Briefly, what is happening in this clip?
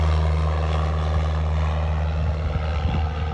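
Piper PA-28 Cherokee single-engine propeller plane at full takeoff power on a short-field takeoff.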